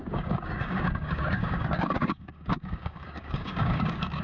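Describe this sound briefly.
Steel armour and weapons clanking and knocking in a close-quarters buhurt melee, picked up by a camera strapped to a fighter's chest.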